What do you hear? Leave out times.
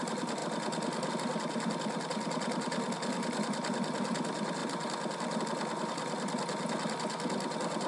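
Husqvarna Viking Designer Diamond Royale sewing machine stitching an appliqué stitch with the side-motion foot at a steady speed: fast, even needle strokes over a steady motor tone.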